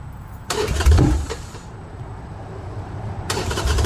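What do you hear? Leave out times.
Motor trike engine starting.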